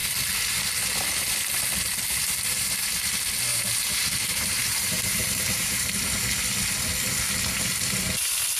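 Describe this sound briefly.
Slices of pork belly sizzling and frying in a pan on a wood stove: a steady, dense hiss.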